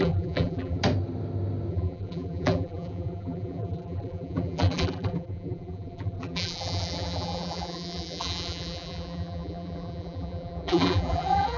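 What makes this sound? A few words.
toilet flush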